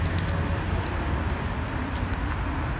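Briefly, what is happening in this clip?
Steady outdoor background rumble with scattered faint clicks and ticks.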